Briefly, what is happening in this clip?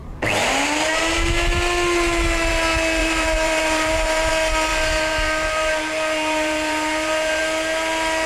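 Handling knocks and clicks.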